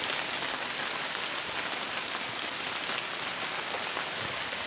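Steady rain falling, an even hiss with many scattered sharp drop ticks.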